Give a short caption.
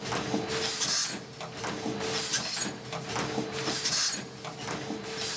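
Double-roll-film pouch packing machine running in a steady cycle.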